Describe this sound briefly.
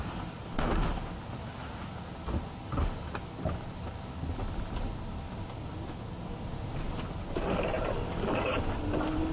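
Knocks and clunks of a car door and cabin fittings being handled as someone settles into the driver's seat.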